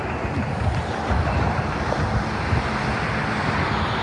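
Wind buffeting the microphone over the low, steady noise of a double-deck electric intercity train, a Sydney Trains Oscar H set, drawing slowly toward the station, growing slightly louder.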